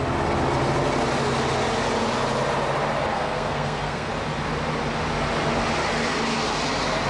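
KiHa 40-series diesel railcar pulling out close by: its diesel engine runs under power with a steady drone, mixed with the rumble of the car rolling over the rails.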